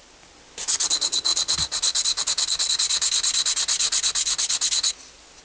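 Sanding stick rubbed quickly back and forth over the glued seam of a plastic model exhaust part to smooth it. About nine short strokes a second, starting about a second in and stopping about five seconds in.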